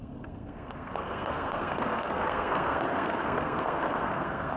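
An audience applauding. It starts about a second in with a few sharp claps, fills out into steady clapping, then eases off slightly toward the end.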